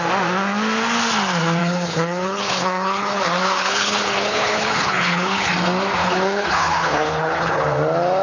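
Car engine revving hard as the car drifts on snow, its pitch rising and falling again and again with several quick climbs in revs.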